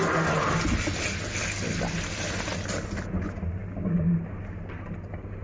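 Kitchen tap water running onto arugula leaves in a plastic colander while a hand rinses them; the water cuts off suddenly a little past halfway, leaving only a faint low hum.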